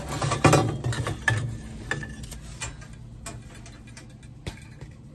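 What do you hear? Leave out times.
Metal hand tools and small metal parts clinking and clattering while a gas boiler's pilot burner is changed out.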